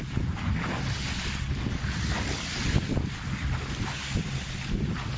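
Wind buffeting the microphone over water rushing and splashing past the hull of a motorboat under way.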